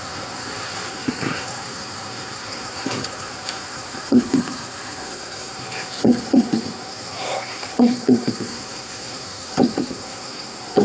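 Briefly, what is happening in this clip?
Steady high-pitched chirring of insects, likely crickets.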